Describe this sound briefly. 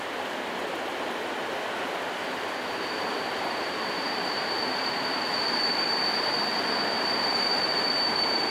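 An EN57 electric multiple unit pulls into the platform, its running noise building.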